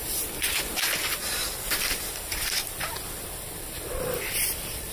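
Domestic cat purring softly, with a few short clicks during the first half.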